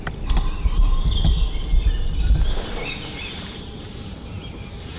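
Wild birds singing, with a low rumble underneath that dies away about halfway through.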